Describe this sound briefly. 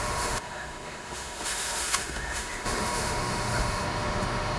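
A mobile phone buzzing on vibrate with an incoming call.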